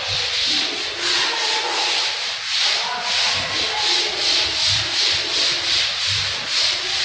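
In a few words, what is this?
chalkboard eraser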